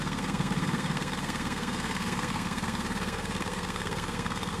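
Mercury 6 hp single-cylinder four-stroke tiller outboard running steadily at low throttle in forward gear, with a fast, even pulsing.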